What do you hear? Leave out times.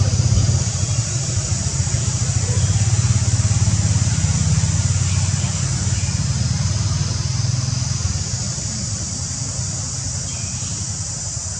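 Steady, high-pitched drone of insects.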